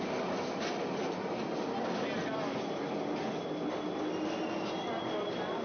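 Busy city-centre ambience: a steady mechanical rumble with crowd voices mixed in, and a thin, high, steady squeal in the second half.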